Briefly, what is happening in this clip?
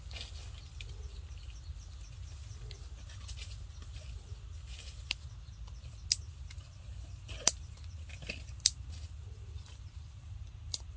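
Dry leaves and twigs rustling faintly under a hand stroking a baby monkey lying on the ground.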